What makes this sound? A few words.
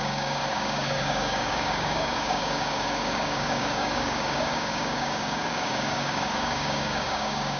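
cigarette rolling machine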